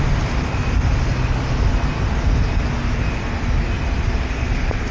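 Traffic noise on a rain-wet city street, heard from a moving bicycle: a steady rushing noise with a deep rumble and a faint engine hum.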